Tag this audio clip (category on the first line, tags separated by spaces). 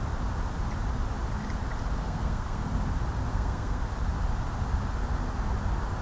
Soundscapes > Nature
raspberry-pi phenological-recording nature meadow alice-holt-forest natural-soundscape soundscape field-recording